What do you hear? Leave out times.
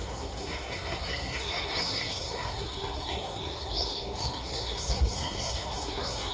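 Many small birds chirping and trilling over one another, with a steady low background hiss.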